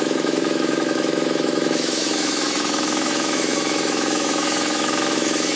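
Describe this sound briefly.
Engine-driven circular sawmill (serkel) running at a steady pitch.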